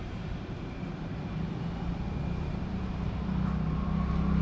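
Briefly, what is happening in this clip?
Street traffic: a steady low engine hum.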